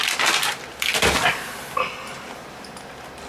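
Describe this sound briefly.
Sealed cardboard trading-card boxes being handled on a table.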